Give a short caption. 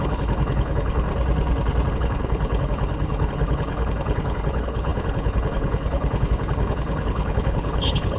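TVS XL100 moped's small single-cylinder four-stroke engine idling steadily.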